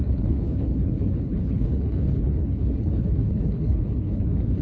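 Steady low rumble of jet engine and airflow noise inside the cabin of a Thai Smile Airbus A320 airliner in flight, heard at a window seat beside the wing-mounted turbofan engine.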